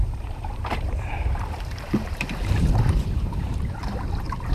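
Steady low wind rumble on the microphone over open water, with a few short sharp clicks and knocks.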